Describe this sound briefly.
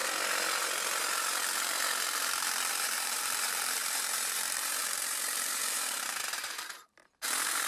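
Eckman telescopic electric pole hedge trimmer running, its motor driving the reciprocating blades through a tall hedge.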